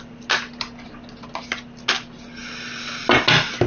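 A deck of tarot cards being shuffled and handled on a table: a series of sharp taps and snaps, a brief sliding rustle about three seconds in, then a few louder clacks near the end.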